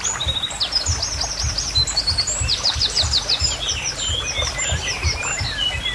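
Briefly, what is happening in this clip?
Birds chirping and trilling repeatedly in the background over a low steady rumble, with a few sharp knocks.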